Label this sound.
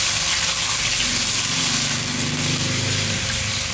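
water pouring into pan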